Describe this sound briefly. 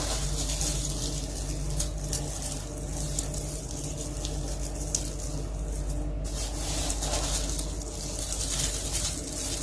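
A hand rummaging through a pile of coarse salt granules, plastic beads, sequin confetti and crinkly plastic wrap on a carpet: crackling, crunching rustles with a few sharp ticks.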